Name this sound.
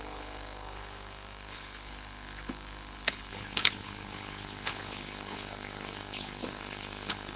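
electrical hum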